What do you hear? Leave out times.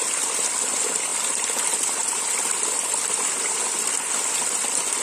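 Shallow stream water splashing over rocks in a small cascade, a steady, even rush of flowing water.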